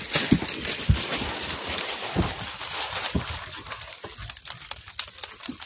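Wet nylon fishing net rustling and clicking as it is hauled and handled by hand in a boat, with a few dull knocks.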